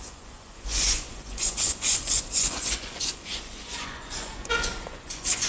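Handling noise from assembling a metal bunk bed frame: a quick run of scraping and rustling sounds about a second in, then a few more near the end as the parts and bolts are handled.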